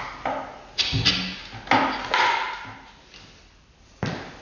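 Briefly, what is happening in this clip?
Kickstarter of a 1967 Yamaha YL1's 100cc two-stroke twin being kicked over again and again, about a dozen kicks, each a metal clack and a short rush as the engine turns over, without it firing.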